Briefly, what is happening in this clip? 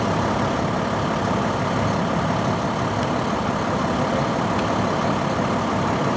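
A vehicle engine idling steadily under outdoor background noise.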